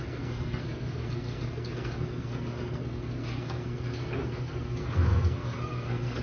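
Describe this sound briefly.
Polaris two-stroke snowmobile engine being started: three short low bursts.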